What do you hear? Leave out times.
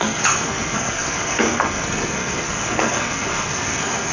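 Scattered light metallic clicks and taps of hand tools on a carburetor.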